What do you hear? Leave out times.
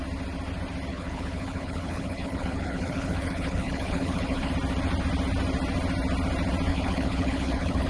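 Dump truck's diesel engine idling.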